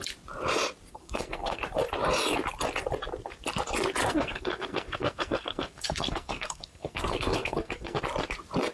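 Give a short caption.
Close-miked mukbang eating: a person chewing and biting food from a spicy hot pot, many quick crunching clicks, with a few longer slurps of noodles in between.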